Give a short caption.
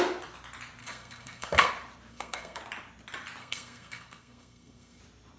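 Plastic ping pong ball clicking and bouncing across a tile floor as kittens bat it: a string of sharp taps, some in quick rattling runs.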